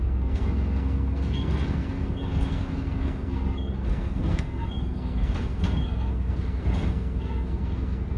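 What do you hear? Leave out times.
Alexander Dennis Enviro400 double-decker bus's diesel engine running as the bus drives, heard from the upper deck, with clicks and rattles from the body.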